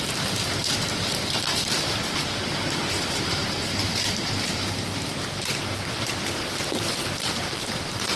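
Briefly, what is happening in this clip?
Plastic-wrapped food boxes and thin plastic tubs crinkling and clicking as they are handled, in scattered short clicks and rustles over a steady hiss.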